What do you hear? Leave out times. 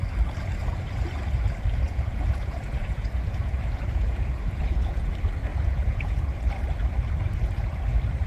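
Shallow river water running over stones in a steady, unbroken rush.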